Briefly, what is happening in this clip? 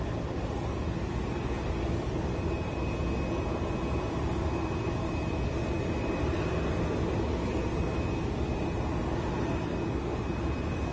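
Steady loud drone of aircraft or ground-equipment engines beside a parked Boeing 747 jet, with a faint high whine that comes and goes.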